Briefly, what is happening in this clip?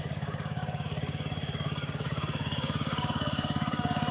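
Gasoline engine of an ASIA AMC 660M walk-behind hand tractor running steadily.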